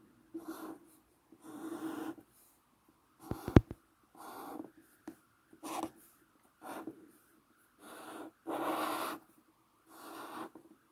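Green felt-tip marker drawing strokes across a paper card, about nine short strokes with pauses between them as a Chinese character is written. A couple of sharp clicks about four seconds in are the loudest sound.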